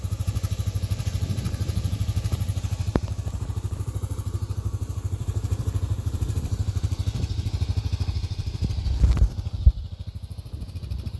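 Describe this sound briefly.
Yamaha Grizzly 700 ATV's single-cylinder engine idling steadily, with a few brief knocks and clatters along the way.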